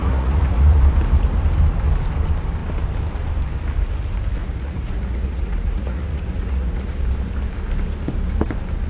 under the awning of the café
the city, the country & me: july 7, 20122
99 facets of rain
Berlin, Germany, 7 July 2012, 03:17